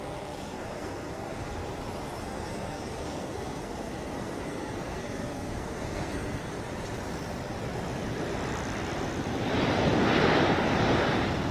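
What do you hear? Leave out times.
Airbus A320neo jet engines on the landing rollout after touchdown.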